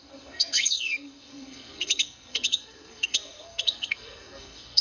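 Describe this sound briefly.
Young captive European goldfinch (chardonneret) singing: short, sharp high notes, many sliding quickly down in pitch, repeated throughout with brief pauses between phrases.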